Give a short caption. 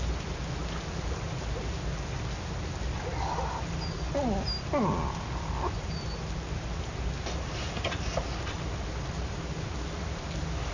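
Steady rain falling.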